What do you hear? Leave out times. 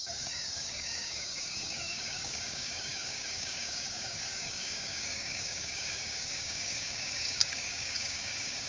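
Axial Wraith RC rock crawler driving over dirt and rocks: its electric motor and geared drivetrain whine steadily over rough rumbling from the ground.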